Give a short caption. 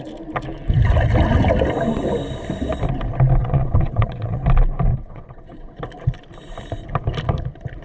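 Scuba diver breathing through a regulator underwater.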